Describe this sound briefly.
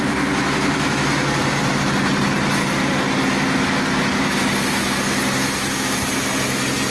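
Band sawmill running steadily, its vertical blade sawing lengthwise through a teak log, a constant motor hum under the hiss of the cut.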